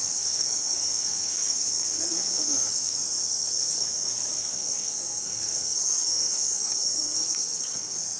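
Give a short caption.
A steady, high-pitched chorus of insects, crickets or cicadas, drones on without a break, with slight swells in loudness.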